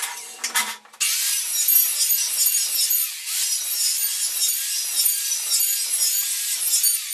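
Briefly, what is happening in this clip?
Big angle grinder cutting through the thin steel tubes of an old metal bed frame: a loud, steady, high grinding hiss whose motor pitch wavers as it loads up in the cut.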